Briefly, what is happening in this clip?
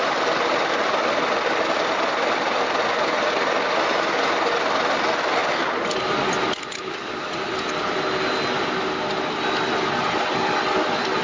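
Metal lathe running with a cutting tool working into a spinning metal workpiece: a steady, dense cutting noise over the machine's running hum.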